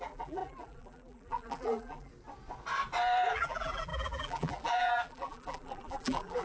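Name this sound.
chicken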